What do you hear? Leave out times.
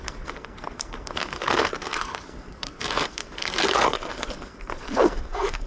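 Footsteps through leaf litter and brush on the forest floor: irregular crunching, rustling steps.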